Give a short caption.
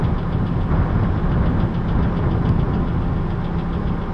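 A vehicle engine idling with a steady hum, while wind buffets the microphone in uneven low gusts.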